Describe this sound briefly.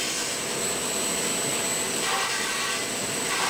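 Milling machine cutting pockets into a blue foam insert: a steady high spindle whine over a rasping cut that swells in repeated passes.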